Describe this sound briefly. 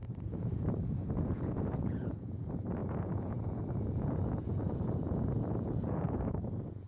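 Small electric kids' scooter rolling across asphalt with a dog riding it, its motor and small wheels making a steady low rumble, mixed with loud wind noise on the phone microphone.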